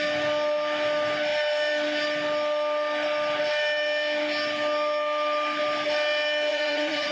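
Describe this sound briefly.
CNC router spindle running at a steady, high-pitched whine while its bit carves a relief pattern into a wooden door panel, with the rough hiss of the cutting wood.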